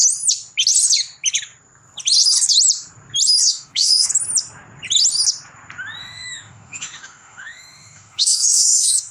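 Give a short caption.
Newborn macaque screaming in distress.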